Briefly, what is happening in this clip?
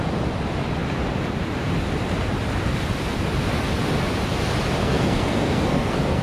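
Artificial wave pool water breaking and washing: a steady rush of water noise that swells and eases, mixed with wind on the microphone.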